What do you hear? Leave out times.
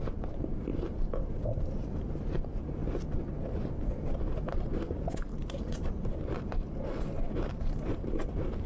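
Shaved ice being bitten and chewed: a dense, irregular run of crunches and crackles.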